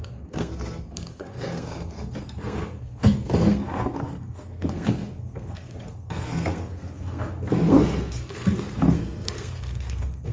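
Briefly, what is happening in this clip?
Cardboard box being opened by hand: packing tape peeled and torn, and the flaps scraping and rustling in a run of irregular crackles and scrapes.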